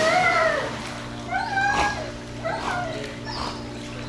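The splash of a dog's dive into a pool dies away as the dog swims, under a string of high-pitched dog whines that rise and fall in pitch. The longest whine comes at the start and shorter ones follow about one and a half and two and a half seconds in.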